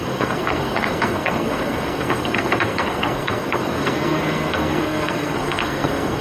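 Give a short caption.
Metal tools and small steel parts clinking and clattering as they are handled: sharp, ringing knocks in short clusters, with quieter stretches between.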